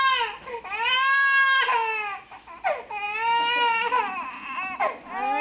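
A baby crying hard in about four long wails, each one rising and then falling in pitch.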